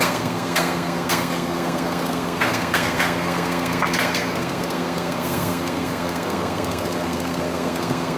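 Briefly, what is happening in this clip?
Workshop machinery hum, steady throughout.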